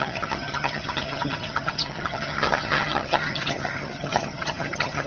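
Newborn Rottweiler-cross puppies nursing, faint and irregular: small clicking suckling sounds and occasional short, high squeaks.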